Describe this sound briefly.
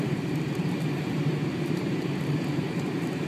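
Steady cabin noise inside a Boeing 747-400 on final approach with flaps extended.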